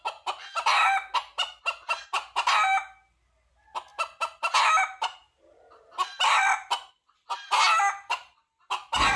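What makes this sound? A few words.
junglefowl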